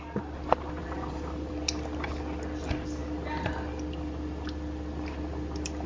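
Canned whole peeled tomatoes squishing wetly as they go into a pot of tomato sauce, with a couple of sharp metal clicks in the first second and soft scattered ticks after. A steady low hum runs underneath.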